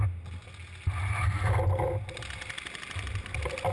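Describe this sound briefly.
Muffled rumbling and rustling from a camera carried on a paintball player as he moves behind a bunker, with a few sharp pops of paintball markers firing.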